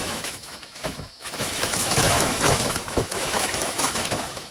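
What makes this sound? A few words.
insects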